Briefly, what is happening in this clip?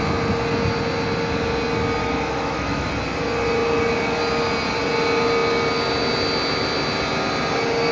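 Electric motor-driven pumps of a biogas plant running steadily: a continuous machine drone with a constant mid-pitched whine over it.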